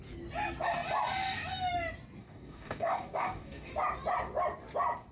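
A rooster crows once, a single long call that falls in pitch at its end, starting about half a second in. From about three seconds in, a dog barks in a quick string of short barks.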